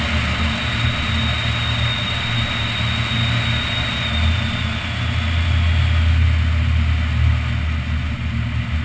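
Wind and road noise heard from an action camera mounted on the roof of a moving car: a strong, uneven low rumble under a steady hiss of tyres on wet pavement. A faint high whine fades out about halfway through.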